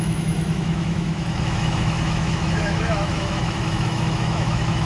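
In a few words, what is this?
engine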